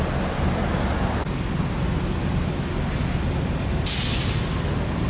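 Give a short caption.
A heavy road vehicle's engine running steadily close by in traffic.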